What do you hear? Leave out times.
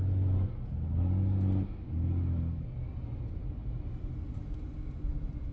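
Car driving on a highway, heard from inside the cabin.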